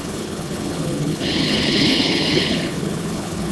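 A single slow breath, about a second and a half long, near the middle, heard as a soft hiss; otherwise a quiet room.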